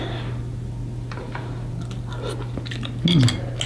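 Close-miked eating of snow crab: chewing, smacking and sharp clicks. A low hum runs underneath, and about three seconds in comes a short vocal sound that falls in pitch.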